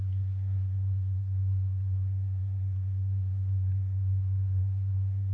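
A steady low pure tone, held at one pitch with a faint higher overtone: the sine-like note that vibrates the stretched diaphragm and drives the Lycopodium powder heap into convection.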